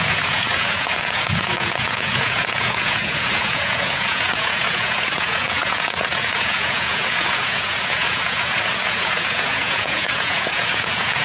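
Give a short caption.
Steady rain falling on foliage, with scattered sharp drops ticking on leaves.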